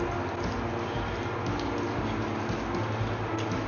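Steady low kitchen hum under a faint crackly patter, with a few light ticks.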